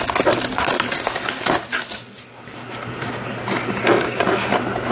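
Plastic shrink wrap crinkling and a cardboard trading-card box being handled as it is unwrapped and opened. Scattered small clicks and taps run through it, with one sharper tap a little under two seconds in and a quieter stretch in the middle.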